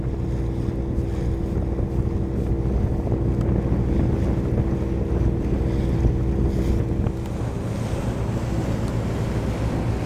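Motor houseboat under way: its engine runs with a steady low drone, mixed with wind on the microphone and water rushing along the hull.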